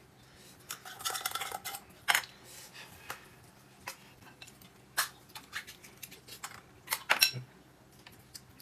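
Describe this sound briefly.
Cutlery clinking against bowls and dishes during a meal: many sharp, irregular clinks, some single and some in quick clusters.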